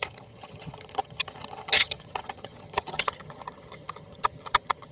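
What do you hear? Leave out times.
Scattered clicks and knocks of plastic and metal parts as an airsoft AK47's battery cover is worked into place over a freshly fitted battery.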